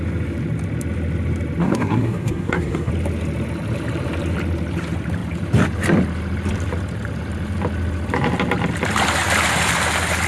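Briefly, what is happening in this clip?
Small boat's outboard motor idling with a steady low hum while a hoop net is hauled aboard. A few sharp knocks come from the net's hoops striking the boat.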